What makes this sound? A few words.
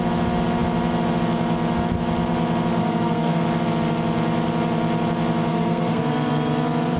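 motor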